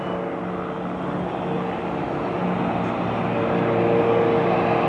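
Aircraft engines running on the airfield: a steady drone with a hum that gets louder about four seconds in.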